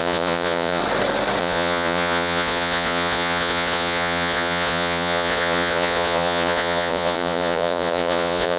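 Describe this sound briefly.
N gauge model Class 46 diesel and its long train of freight wagons running along the track: a steady whir with fine rapid clicking of wheels over rail joints.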